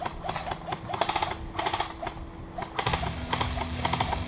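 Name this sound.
airsoft gun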